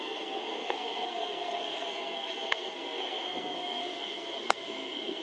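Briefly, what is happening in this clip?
Train rolling away on the rails: a Tobu N100 Spacia X set being hauled by an EF210 electric locomotive.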